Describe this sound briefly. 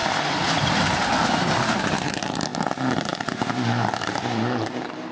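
Mitsubishi Lancer Evolution rally car's turbocharged four-cylinder engine at full throttle as it slides through a tight bend, tyres scrabbling and spraying gravel.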